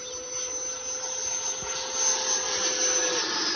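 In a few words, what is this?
model jet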